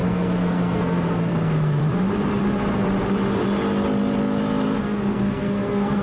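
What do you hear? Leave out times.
Honda CRX's four-cylinder engine heard from inside the cabin, driven hard at track speed, with tyre and road noise beneath. Its pitch holds, climbs and drops in steps as the gears change.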